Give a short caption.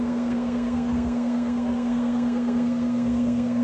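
Electric motor of a carpet cleaning machine running with a steady, unchanging hum.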